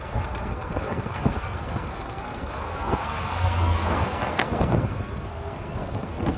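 Street traffic with wind buffeting the microphone. A low rumble swells about halfway through, and a single sharp click follows shortly after.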